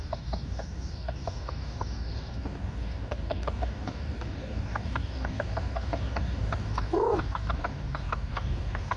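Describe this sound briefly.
Rooster clucking in short single calls, a handful spread out.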